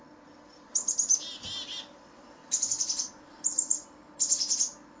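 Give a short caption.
Recording of black-capped chickadee calls played from a tablet's speaker.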